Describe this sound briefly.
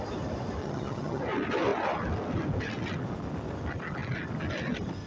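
Steady wind rush and road noise on a phone microphone carried while riding a motorbike.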